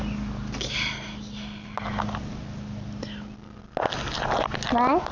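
A phone's microphone knocked and rubbed as the phone is handled: a sharp knock about three and a half seconds in, then rustling and clicks. Before that there is only a steady low hum with a few faint breathy sounds, and a voice comes in near the end.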